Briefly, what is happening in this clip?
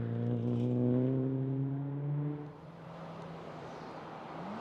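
Mitsubishi Lancer Evolution VIII rally car's turbocharged 2.0-litre four-cylinder engine being driven hard. Its revs climb and fall several times as it accelerates out of and slows for corners.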